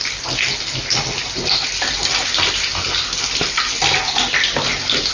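Croquettes sizzling and crackling in hot oil in a frying pan, with many small pops, while a metal spatula and spoon scrape and tap against the pan as they are turned.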